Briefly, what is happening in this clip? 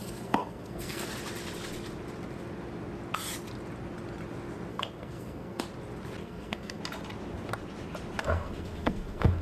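Clinks, taps and knocks of glass jars, metal jar lids and cartridge cases being handled on a bench while reloading cartridges.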